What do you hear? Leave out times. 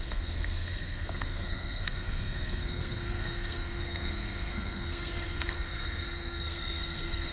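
A 450-class electric RC helicopter hovering and manoeuvring low: a steady high motor-and-gear whine over the hum of the spinning rotor, wavering a little in pitch.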